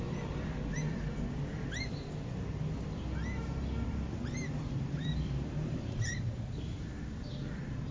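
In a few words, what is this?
animal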